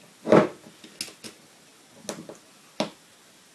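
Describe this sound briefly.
Handling the iPod Touch's clear plastic retail case and cutting it open with a utility knife on a wooden table: scattered rustles, scrapes, taps and clicks.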